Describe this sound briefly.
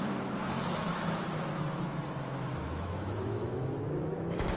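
A bus engine running as it pulls away, its pitch slowly rising.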